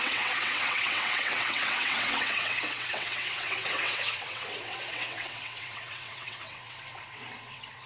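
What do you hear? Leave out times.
A hand crumbles fried snack mix in the water of a toilet bowl, with small crunches and splashes.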